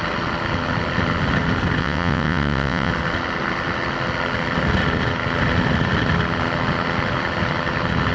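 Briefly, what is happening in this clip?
Microlight aircraft engine running steadily in flight.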